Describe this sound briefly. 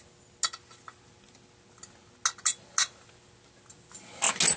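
Small hand tool and metal parts clicking and tapping against a chainsaw during assembly: sparse sharp metallic clicks.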